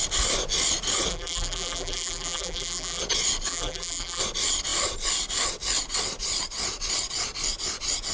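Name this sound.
whetstone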